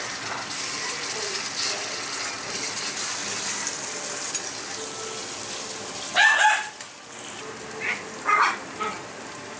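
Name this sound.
frying onions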